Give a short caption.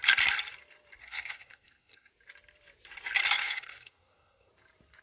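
A coconut-shell wind chime clattering, its hollow shells knocking together in about six bursts of clacks with short pauses between.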